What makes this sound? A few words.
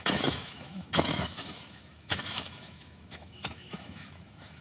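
pickaxe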